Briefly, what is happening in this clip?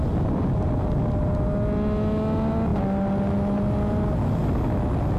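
Yamaha MT-09 inline-three engine heard from the rider's seat over wind rush.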